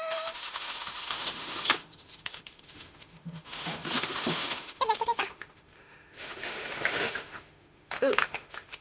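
Plastic spouted hair-mask pouches crinkling and rustling as they are handled and fanned out in the hand, in several separate bouts.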